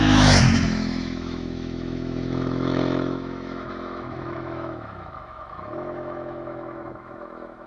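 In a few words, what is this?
motorcycle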